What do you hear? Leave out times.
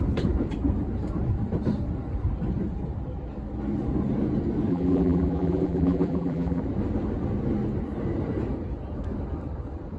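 Commuter electric train running, heard from inside the front car: a steady rumble of wheels on rail with sharp clicks as it crosses points, the sound easing down as the train slows into a station platform.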